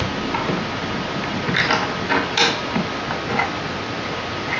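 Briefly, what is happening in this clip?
Lock picks and a tension wrench clicking and scraping against a Fichet 484 H wafer switch lock held in a vise: scattered short metallic clicks, some in quick clusters.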